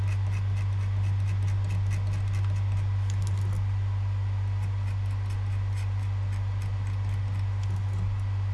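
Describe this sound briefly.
Steady low hum throughout.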